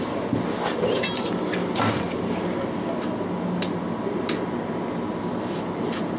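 A few light clicks and knocks of a table knife against an opened metal can of cheese as the cheese is cut, with one louder knock a little over one and a half seconds in.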